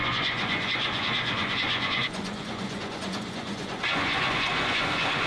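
A straight-eight, two-stroke supercharged diesel of about 24,000 horsepower running: a steady mechanical din with a fast rhythmic pulse. It drops in level for a couple of seconds midway, then comes back.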